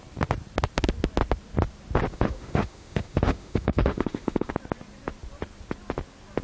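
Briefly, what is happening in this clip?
A rabbit crunching dry food.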